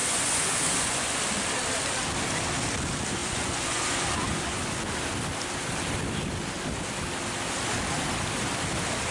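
Wind buffeting the microphone over the steady rush of river water churned up by a bateau-mouche tour boat, with a faint low engine hum underneath.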